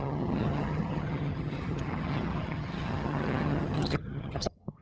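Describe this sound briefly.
Water splashing and rushing against a surfboard's nose as it moves through choppy water, with wind buffeting a GoPro's microphone.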